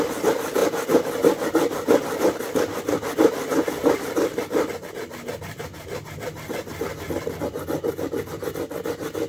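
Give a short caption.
Coconut being grated by hand on a grater board: quick, continuous rasping strokes.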